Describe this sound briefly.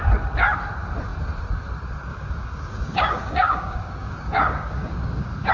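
A dog barking faintly: a dozen or so short, sharp barks in loose groups, over a low background rumble.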